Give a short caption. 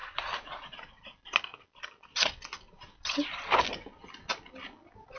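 Pages of a colouring book being turned by hand and smoothed flat.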